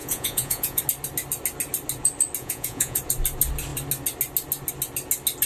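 Chopsticks beating eggs in a small ceramic bowl: a rapid, even clicking of the sticks against the bowl, about six clicks a second, which stops near the end.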